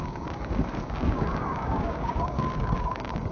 Binckhorstlaan, Den haag
White box, with water, contact mics